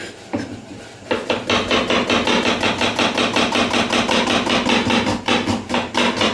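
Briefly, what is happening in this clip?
Kitchen knife chopping an onion on a wooden cutting board: two long runs of rapid, even strokes with a short pause between them.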